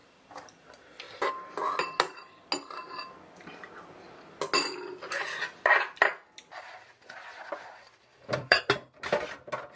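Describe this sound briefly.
Dishes and metal utensils clinking, knocking and scraping as they are washed by hand in a stainless-steel sink.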